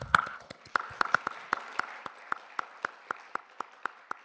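A conference audience applauding, with one person's claps loud and close to the microphone at about four a second, the applause thinning out toward the end.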